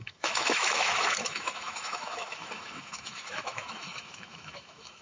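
Trolling handline jerked hard to set the hook on a striking fish: a sudden rush of noise about half a second in that fades over a couple of seconds, then soft rustling and clicks as the line is hauled in by hand.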